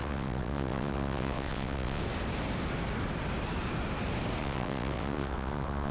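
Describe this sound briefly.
Loud, steady wind rush buffeting the microphone of a person hanging on a line beneath a helicopter in flight, with the helicopter's rotor and engine noise blended into it.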